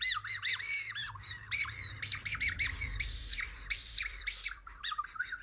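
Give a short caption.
Whistle Ramune, a ring-shaped candy, blown as a whistle.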